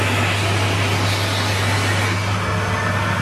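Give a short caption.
Numatic Henry cylinder vacuum cleaner running steadily, a loud rushing of air over a low motor hum.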